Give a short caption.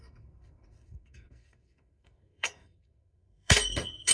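Steel bottom bracket cups of a one-piece-crank American bottom bracket being bashed out of a Huffy cruiser frame: scattered sharp metal knocks and clinks.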